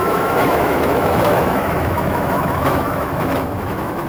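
A vehicle on rails rumbling and clattering along its track, fading out near the end.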